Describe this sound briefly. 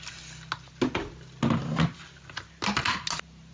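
Liquid being poured into a plastic bottle through a funnel.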